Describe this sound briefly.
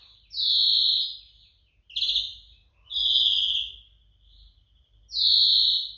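Young European greenfinch singing.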